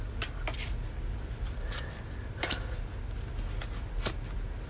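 Pokémon trading cards being flipped through by hand, each card slid from the front of the small stack to the back: faint, scattered papery flicks and rubs, about one a second.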